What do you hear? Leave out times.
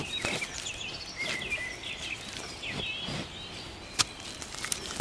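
Natural outdoor ambience of small birds chirping in many short calls, with scattered clicks and knocks.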